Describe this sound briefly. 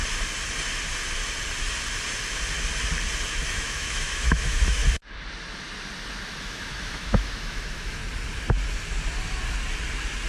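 Steady rushing of a nearby waterfall picked up on a helmet camera, with low rumble and a few short knocks from the descent against the rock.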